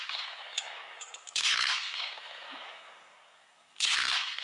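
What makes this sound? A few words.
pistol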